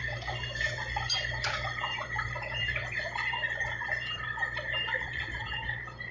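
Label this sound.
dump truck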